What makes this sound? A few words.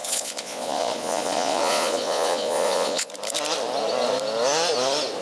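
airsoft rifle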